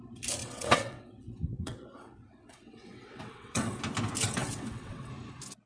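Handling noises from a foil-lined roasting pan: aluminium foil crinkling in short rustles, with a single light click about two seconds in and a longer rustle near the end.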